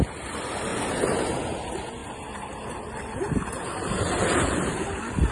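Small waves washing onto the shore, with wind buffeting the microphone in a few low thumps, while an electric RC speedboat runs out on the water, its motor faintly buzzing.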